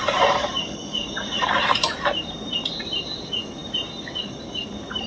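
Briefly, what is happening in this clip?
Night-time forest ambience: a steady high insect-like drone.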